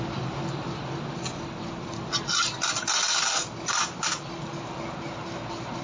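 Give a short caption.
Medical supplies being handled during a toe dressing.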